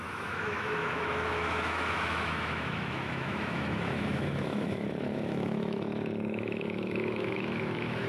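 Motor vehicle engine noise from road traffic, a steady rumble that swells to its loudest about six seconds in.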